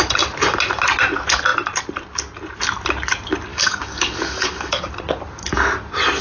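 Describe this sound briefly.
Close-up chewing and biting of abalone in chili sauce: dense, irregular sharp clicks and crackles of a mouth working on chewy shellfish.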